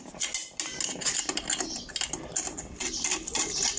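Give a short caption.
Irregular small metallic clicks and clinks of screws being fitted and turned with a screwdriver into the steel mounting bracket of a Maytag washer drive motor.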